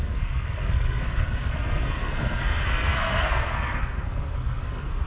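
Wind buffeting the microphone of a moving bicycle as a steady low rumble, with a rushing hiss that swells about two and a half seconds in and fades a second later.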